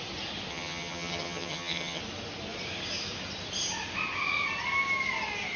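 A rooster crows once, a long call of nearly two seconds starting about four seconds in and dropping slightly in pitch at the end. Short chirps from small caged birds come over a steady background din.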